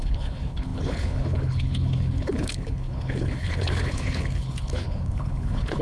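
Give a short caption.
A hooked peacock bass splashing at the water's surface while it is played on a fly rod and landed by hand, with scattered short clicks and knocks of line and rod handling.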